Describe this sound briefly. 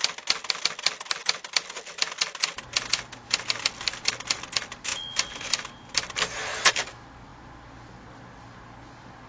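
Manual typewriter keys clacking rapidly.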